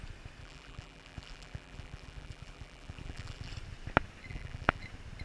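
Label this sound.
fish splashing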